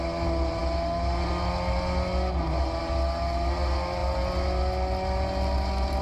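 Race car engine heard from inside the stripped cockpit under hard acceleration, revs climbing steadily, dropping with a gear change about two and a half seconds in, then climbing again. A heavy low rumble sits under the engine note.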